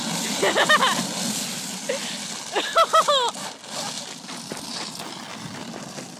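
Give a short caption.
Plastic recycling bin scraping steadily as it slides over an icy driveway.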